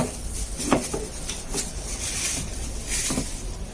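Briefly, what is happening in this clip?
A few light knocks and clicks from kitchen items such as bottles and a plate being handled on a counter.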